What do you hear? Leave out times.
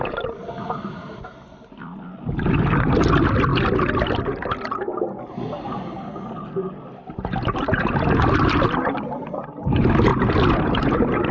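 Scuba diver breathing through a regulator underwater.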